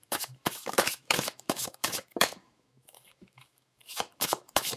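Tarot cards being shuffled by hand: a quick run of sharp card slaps and flicks, a pause of about a second and a half, then another run near the end.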